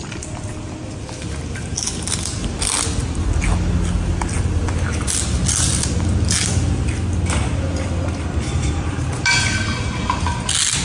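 A baby monkey biting and chewing a crisp fried cracker, with a string of short, sharp crunches at irregular intervals.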